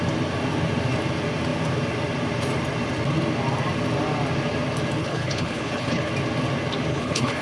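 Hot oil sizzling steadily in a frying pan around filled spring-roll-wrapper parcels as they pan-fry, with a few light clicks near the end.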